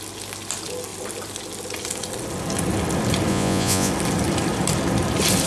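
Bacon rashers sizzling in a frying pan, with scattered crackles and pops of spitting fat; the sizzle grows gradually louder.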